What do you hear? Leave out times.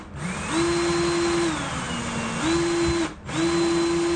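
Cordless drill driving an M4 combination drill-and-tap bit into an L bracket, its motor whining in three runs with short pauses between them.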